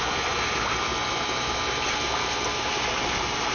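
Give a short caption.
Steady trickle of water in a running aquarium.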